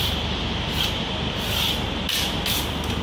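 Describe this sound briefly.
A few short scrapes and taps of a hand trowel working screed on a wall.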